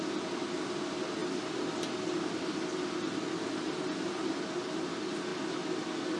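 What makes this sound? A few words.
fan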